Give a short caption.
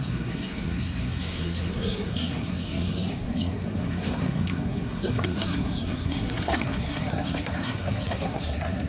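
A steady low hum, with birds chirping over it.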